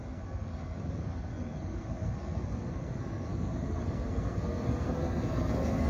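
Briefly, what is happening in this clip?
JR 115-series electric train, two sets coupled, pulling away from a station. Its traction motors hum with steadily rising pitch as it accelerates, over a low rumble of wheels on rail.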